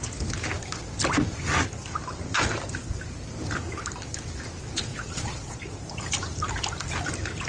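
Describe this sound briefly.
Fishing net being hauled by hand over the side of a small boat: faint dripping and sloshing of water, with many scattered light clicks and knocks.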